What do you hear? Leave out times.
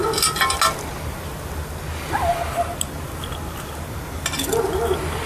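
A black metal kettle being handled.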